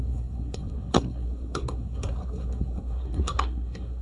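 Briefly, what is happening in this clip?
Scattered light clicks and taps of a screwdriver against the plastic truck and small parts of a G scale model caboose as its spring-loaded track power pickups are taken out.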